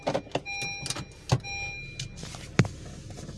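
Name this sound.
car chime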